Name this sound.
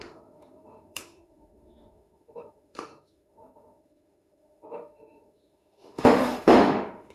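screwdriver on motor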